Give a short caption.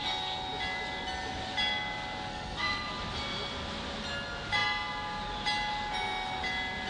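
Carillon bells in a church tower playing a slow tune.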